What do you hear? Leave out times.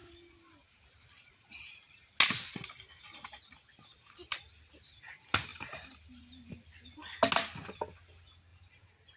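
Axe chopping firewood.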